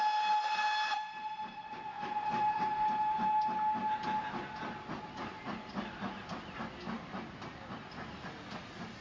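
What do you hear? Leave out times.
GWR Manor class 4-6-0 steam locomotive 7827 Lydham Manor working a train, its two-cylinder exhaust beating rhythmically.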